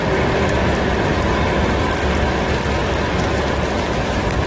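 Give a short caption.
Steady hiss of rain, with the low rumble of a freight train of empty tank cars passing along the far side of the river, slowly fading.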